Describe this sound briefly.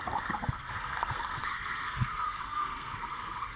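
A boat's engine heard underwater: a steady hum that turns into sweeping, up-and-down shifting tones as it passes.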